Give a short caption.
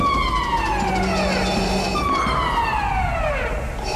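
Starship alarm siren.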